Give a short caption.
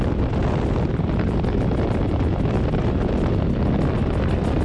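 Wind rushing steadily and loudly over a chest-mounted GoPro's microphone as a Yamaha motorcycle rides along, with the engine running underneath.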